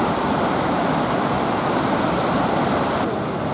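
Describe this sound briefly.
Kamo River in flood after torrential rain, its swollen brown water rushing and churning in a steady noise.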